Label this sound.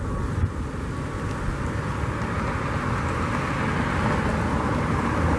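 traffic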